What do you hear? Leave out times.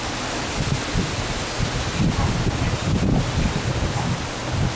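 Wind through palm fronds: a steady rustling hiss.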